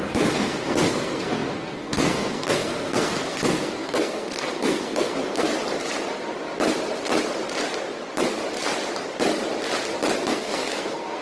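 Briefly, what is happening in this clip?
Many fireworks going off at once.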